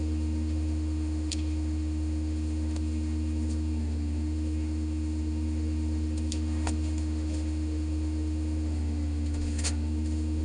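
A steady low hum with two faint steady tones above it, with a few light clicks and taps from hands handling cardboard and a plastic glue bottle.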